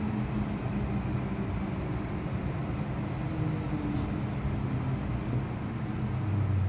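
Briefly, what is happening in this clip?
MTR M-Train heard from inside the car as it slows into a station: a rolling rumble of wheels on rail under a motor whine that falls slowly in pitch as the train brakes.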